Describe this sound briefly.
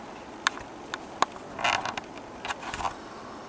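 Handling noise from a handheld camera: a few sharp clicks and two short bursts of rustling and scraping over a quiet outdoor background.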